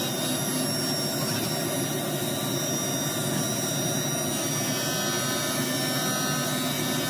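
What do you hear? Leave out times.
Haas UMC-500SS five-axis CNC mill roughing a copper slug with a carbide end mill under flood coolant: a steady machine hum.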